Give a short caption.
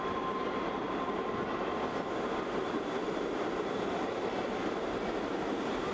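Kawasaki R62 subway train pulling into an underground station: a loud, steady rumble of the cars running along the rails.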